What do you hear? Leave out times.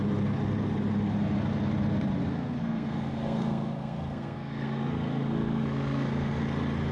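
Riding lawn mower's small engine running steadily under way.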